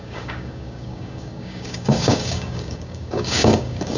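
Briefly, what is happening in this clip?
Handling noise from a pair of sneakers and their cardboard box and plastic packaging: a few brief rustles and sharp knocks.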